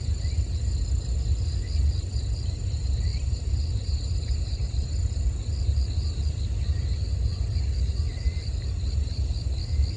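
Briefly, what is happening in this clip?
Insects chirring steadily.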